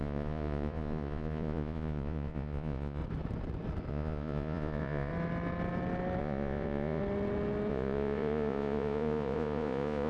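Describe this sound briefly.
Motorcycle engine running under way with a heavy rush of wind and road noise.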